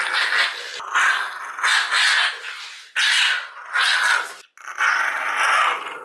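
Mameshiba (small Shiba Inu) snarling and growling in a string of about seven short, rough bursts, protesting as a toothbrush is pushed into its mouth.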